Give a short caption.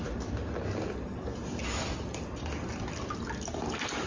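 Water dripping and splashing as live blue crabs are lifted out of a tub of water one by one, with irregular clicks and scrapes of their shells and legs on a wire mesh basket, over a steady low hum.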